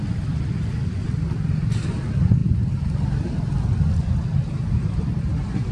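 Steady low rumble of outdoor background noise, with two brief high hissing sounds, about one and a half seconds in and again near the end.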